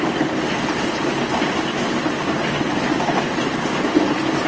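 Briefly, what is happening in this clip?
Steady rain falling on rooftops outside a window: an even hiss with scattered faint drop ticks, and no thunderclap.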